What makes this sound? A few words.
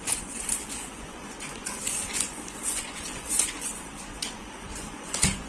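paper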